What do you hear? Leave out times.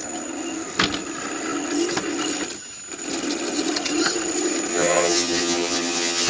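Axial SCX10 RC rock crawler's Novak Ballistic 18.5-turn brushless motor and geared drivetrain whining at crawling speed, its pitch wavering with the throttle.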